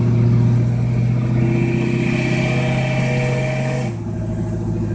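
1978 Chevy K-10 pickup's engine running steadily while driving, heard from inside the cab. About four seconds in, its note drops and quiets as the throttle eases off.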